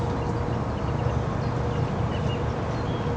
узвіз Бузький, Вінниця, Вінницька область, Україна - Alley12,7sound20baseDynamoboat
Ukraine / Vinnytsia / project Alley 12,7 / sound #20 / base Dynamo - boat
27 June 2020